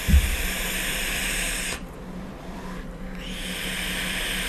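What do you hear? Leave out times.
Long draw on a Knight mechanical mod: a steady hiss of air and vapour pulled through the atomizer as the coils fire.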